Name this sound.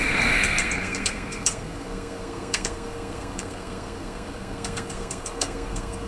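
computer mouse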